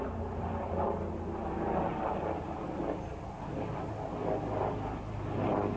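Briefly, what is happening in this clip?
Leonardo AW139 twin-turbine helicopter flying overhead: a continuous drone of rotors and turbines with steady low tones, swelling and easing a little as it passes.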